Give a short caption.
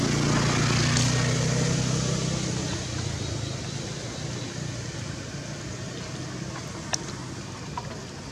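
A motor vehicle's engine passing nearby.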